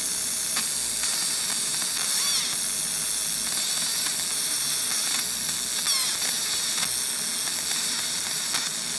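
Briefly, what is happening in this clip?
Galvo laser engraver marking a metal plate in a single hatch-fill pass.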